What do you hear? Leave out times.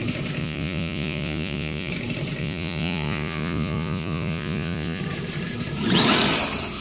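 Steady high-pitched buzzing of insects with a low rumble under it.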